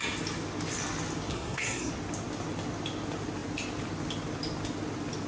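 Plantain slices frying in shallow oil in a stainless steel pan, with scattered small pops and crackles. Two louder hits come as the slices are turned with a fork, one at the very start and one about two seconds in.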